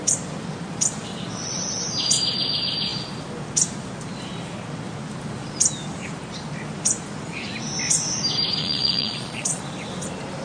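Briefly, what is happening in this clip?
Birds calling outdoors.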